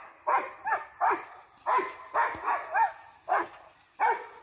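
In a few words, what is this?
dog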